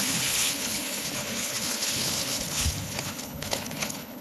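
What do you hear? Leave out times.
Bees buzzing close by, the flight drone rising and falling in pitch as they fly around, with the rustle and crackle of dry grass being handled.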